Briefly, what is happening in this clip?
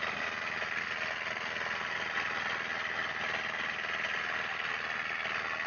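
ACE DI-6565 tractor's diesel engine running steadily under load while pulling a disc harrow through tilled soil.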